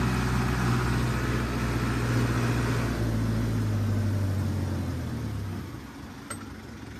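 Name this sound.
tractor engine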